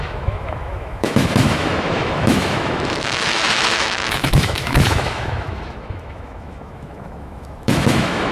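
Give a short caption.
Aerial firework shells bursting in clusters of sharp bangs, each trailing off in an echo.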